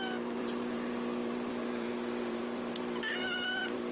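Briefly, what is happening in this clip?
Manx cat chirping and chattering at birds.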